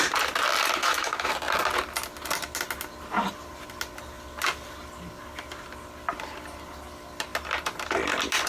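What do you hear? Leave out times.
Clear plastic packaging crinkling and rustling in bursts while being handled and worked open, with scattered small clicks and taps of plastic parts and a tool on a wooden table.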